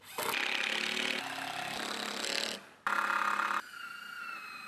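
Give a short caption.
Handheld power tool running in several bursts, its whine rising and falling in pitch, each burst starting and stopping abruptly.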